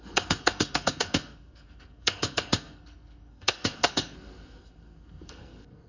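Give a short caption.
Pneumatic upholstery staple gun firing staples through velvet fabric into a sofa frame.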